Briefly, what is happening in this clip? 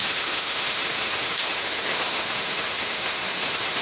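Hot deep-frying oil sizzling steadily, with scattered small pops and clicks, slowly growing fainter.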